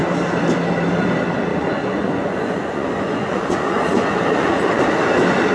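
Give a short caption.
NJ Transit Multilevel bilevel commuter coaches going past on the rails, gathering speed: a steady rumble with wheels clicking over the rail joints.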